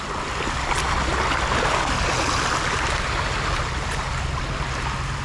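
Wind buffeting the microphone as a steady low rumble over the hiss of gentle water lapping at the shoreline. A few faint ticks come through, about half a second in, near the middle and near the end.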